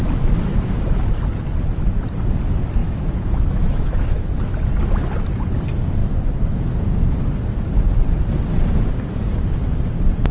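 Strong wind buffeting the microphone in a steady low rumble.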